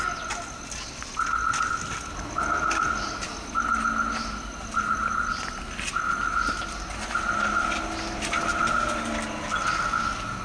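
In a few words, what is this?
reversing alarm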